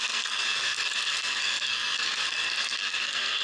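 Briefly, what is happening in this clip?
ATV engine running as the quad rides along a snowy road.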